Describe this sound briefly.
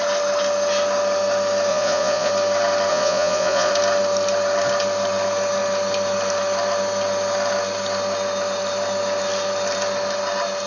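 YMC electric screw oil press running steadily as it presses almonds, its motor giving a constant whine over the grinding of the screw.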